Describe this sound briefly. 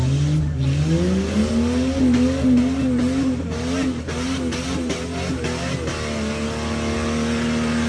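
Truck engine revving hard under load as it drives through a mud pit.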